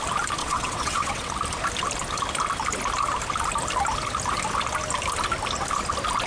Lone Wolf Trail Spring, Ballwin, Missouri, USA - Lone Wolf Hill
Recording of a spring emptying into a pool at the base of steep hill along Lone Wolf Trail in Castlewood State Park. A deer higher up the hill can be heard stomping its scent into the ground.